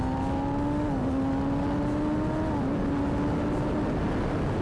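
Kawasaki ZX-10R's inline-four engine accelerating hard, its pitch climbing and dropping at two upshifts, about a second in and near the middle. As speed builds, heavy wind noise on the camera microphone takes over from the engine note.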